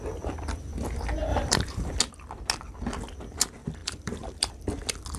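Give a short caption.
Close-miked eating sounds: wet chewing and lip smacking of rice and mutton curry, with many sharp mouth clicks throughout. Fingers squish and mix the rice through the curry gravy between mouthfuls.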